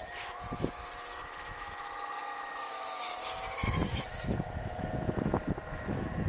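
Hydraulic pump of a radio-controlled Liebherr 946 model excavator whining steadily, its pitch bending as the boom and bucket move. From about four seconds in, wind buffets the microphone in loud gusts under the whine.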